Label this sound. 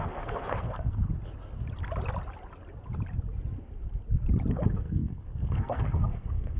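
waves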